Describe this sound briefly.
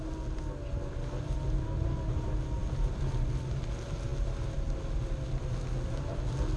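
Onewheel electric board riding across grass: the hub motor's whine drifts up and down in pitch with speed, under heavy wind rumble on the microphone.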